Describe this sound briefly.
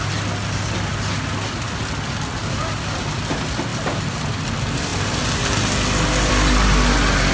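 Egg and cabbage sizzling on a flat round griddle.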